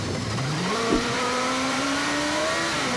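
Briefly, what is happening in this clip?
Suzuki GSX-R inline-four motorcycle engine heard onboard at speed, its pitch rising and falling continuously with the throttle through the bends.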